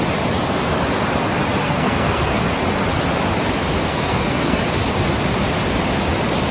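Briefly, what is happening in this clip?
Swollen brown floodwater pouring over a low concrete weir and churning below it: a loud, steady rush of water. The river is in flood, running fast enough that a flood warning has closed the way upstream.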